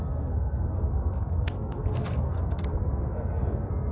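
Wind buffeting the microphone with a steady low rumble, and a few short clicks and scuffs around the middle as a disc golfer runs up and throws a drive from the concrete tee pad.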